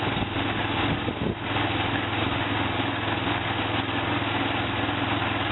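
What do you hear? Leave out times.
Kohler 6.5 HP single-cylinder petrol engine of a kerbing machine running steadily while the machine extrudes concrete kerb, with a few brief dips in the sound.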